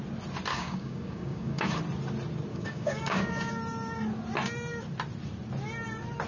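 A cat meowing repeatedly in drawn-out meows, mixed with a few sharp knocks of a cleaver chopping through raw chicken onto a wooden cutting board. The chops are the loudest sounds.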